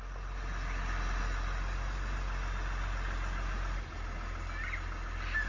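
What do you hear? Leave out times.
Engine of a 4x4 box-bodied camper truck running steadily at low revs as the truck crawls through a shallow river ford.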